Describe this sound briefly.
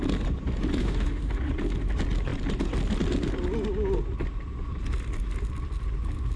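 Bike riding fast down a dirt forest singletrack, with heavy wind rumble on the camera microphone and frequent rattles and knocks as it goes over bumps.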